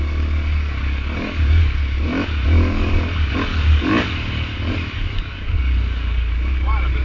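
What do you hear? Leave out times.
Husqvarna enduro dirt bike engine running under way, its pitch rising and falling again and again as the throttle is worked, over a constant low rumble. Short clattering knocks come through as the bike rides over rocks.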